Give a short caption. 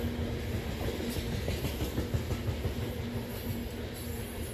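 Loaded coal train cars rolling past: a steady rumble of steel wheels on rail, with irregular clacking as the wheels cross rail joints.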